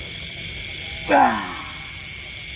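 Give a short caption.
Steady, shrill chorus of crickets and other night insects.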